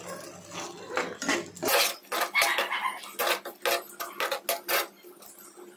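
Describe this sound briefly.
A spoon clattering and scraping in a nonstick frying pan as vegetables in sauce are stirred, in two runs of quick clicks and knocks.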